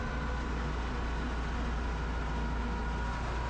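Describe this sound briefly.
UTB Universal U650 tractor's four-cylinder diesel running steadily under load inside its cab while it pulls a Zmaj Zemun 223 corn picker through standing corn, a low drone with a steady whine over it.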